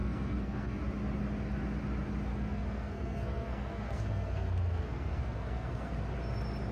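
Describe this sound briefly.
MTR M-train electric multiple unit heard from inside the car as it slows along a station platform and comes to a stop.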